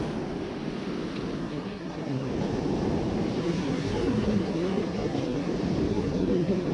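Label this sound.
ocean surf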